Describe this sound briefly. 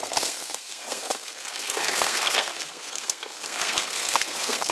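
Footsteps pushing through dense grass and brush: continuous rustling and crunching of stems and twigs, with many small snaps.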